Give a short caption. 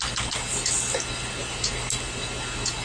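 Computer keyboard keys being tapped, typing the same zero key over and over.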